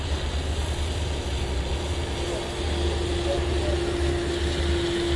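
Lorry moving slowly past on a wet road: a low engine rumble over a steady hiss of rain and tyres on wet tarmac, with a thin steady whine for a few seconds midway.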